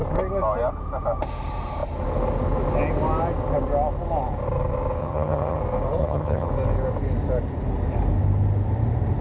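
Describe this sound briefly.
Caterpillar diesel of a Peterbilt 359 big rig running steadily at rest.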